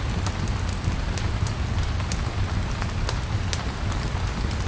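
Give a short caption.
Steady rain falling, with scattered sharp ticks and pops throughout.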